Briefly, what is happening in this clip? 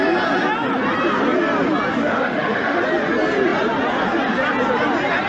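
Dense crowd babble: many voices talking and calling out at once, close around the microphone, steady and loud with no single voice standing out.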